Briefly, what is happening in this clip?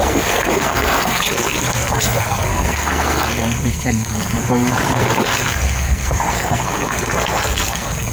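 Water splashing and lapping around an inflatable boat as it moves through floodwater, with many small irregular splashes and low, indistinct voices.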